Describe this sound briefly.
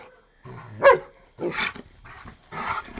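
Giant Schnauzer play-barking and growling.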